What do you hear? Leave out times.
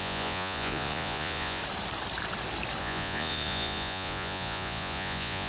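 Papdi discs deep-frying in hot oil in a steel kadhai: a steady, quiet sizzle, with a few light clicks of a wire skimmer against the wok.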